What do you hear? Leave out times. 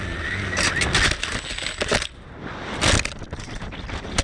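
Onboard-camera audio of a 6S quadcopter coming down: a steady rushing whine of motors and propellers.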